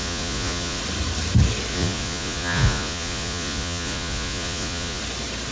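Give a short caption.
Salmon fillets and asparagus frying in skillets on a gas stove, a steady sizzle.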